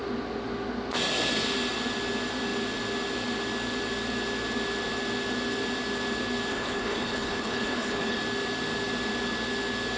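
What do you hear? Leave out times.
TIG welding arc, struck on a dime against mild steel plate.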